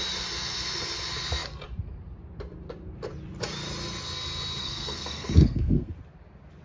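Cordless drill driver running in two steady bursts of about two seconds each, undoing the screws of a plastic distribution board cover. A few low knocks come at the end of the second run.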